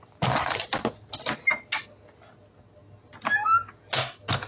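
A plastic paper trimmer set down on a craft table with a clatter, then scattered clicks and knocks as the trimmer and a strip of cardstock are handled and lined up. The sharpest click comes a little past four seconds in.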